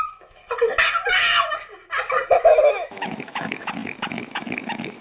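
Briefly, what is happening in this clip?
A small dog gives repeated wavering, howl-like vocal cries while a man laughs.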